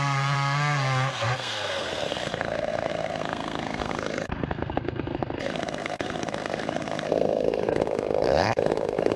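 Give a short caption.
McCulloch Pro Mac 570 two-stroke chainsaw idling.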